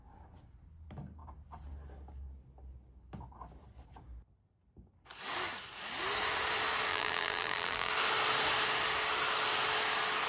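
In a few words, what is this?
power tool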